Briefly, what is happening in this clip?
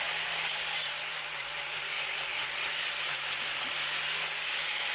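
Small handheld power tool running steadily as it grinds and sands the carved pine wood of a chainsaw-sculpted Christmas tree, with a steady motor hum under a rasping grind.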